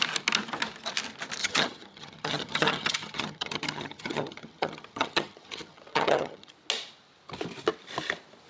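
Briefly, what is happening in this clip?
Plastic packaging bag crinkling and rustling in irregular crackles as a clear plastic foam cannon bottle is unwrapped and handled.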